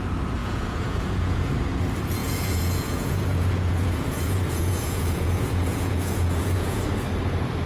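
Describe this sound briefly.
Class 143 Pacer and Class 150 diesel multiple units pulling out, their underfloor diesel engines running under power with a steady low throb as the coaches pass.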